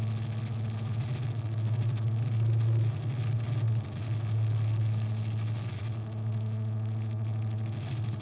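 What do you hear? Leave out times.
Loud drone of heavily distorted electric guitar played through effects and Orange amplifiers: a steady low hum under a dense wash of noise.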